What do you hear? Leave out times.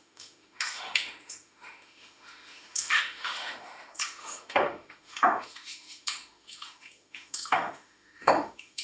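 Close-miked wet eating sounds of two people eating rice and dal with their hands: irregular smacks and clicks of chewing and lips, with squishing of fingers mixing the food.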